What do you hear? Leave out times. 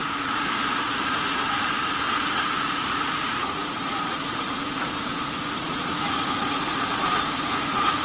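Belt-driven band saw running steadily with a steady high-pitched tone as its blade rips lengthwise through a log.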